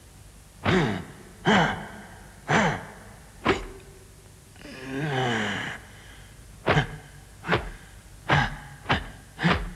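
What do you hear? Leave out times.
Rapid swishing whooshes of kung fu hand strikes, each a quick sweep falling in pitch: a burst of a few.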